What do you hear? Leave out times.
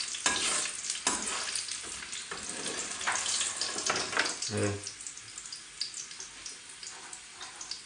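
Hot frying oil sizzling as French fries are scooped out of the pan with a metal skimmer, with sharp clicks and scrapes of the skimmer against the pan.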